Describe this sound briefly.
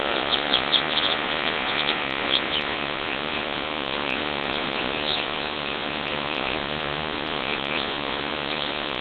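Outdoor wetland ambience.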